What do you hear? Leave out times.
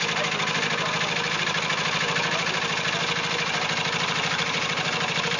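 Small engine of a ride-on miniature logging truck running with a steady, even putter as the truck moves off slowly.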